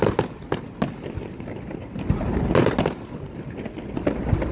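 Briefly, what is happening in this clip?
Fireworks display: aerial shells bursting in an irregular run of sharp bangs and crackles over a low rumble.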